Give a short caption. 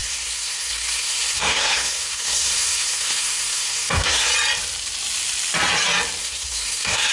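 Sliced potatoes, onions and green peppers sizzling on the steel cooktop of a 30-inch Blackstone griddle, with a metal spatula scraping and flipping them across the steel again and again.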